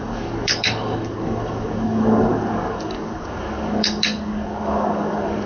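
A dog-training clicker sounding twice, about three seconds apart, each time a sharp two-part click-clack as it is pressed and released: the marker signal of clicker training, given as the border collie works at putting its front paws on a bowl.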